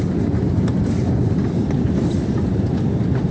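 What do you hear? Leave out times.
Escalator running: a steady, low mechanical hum with a faint tick now and then.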